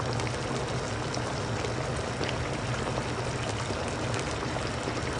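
Pork spare ribs bubbling and sizzling in a pan of cooking-down sauce: a steady crackling hiss with many small pops.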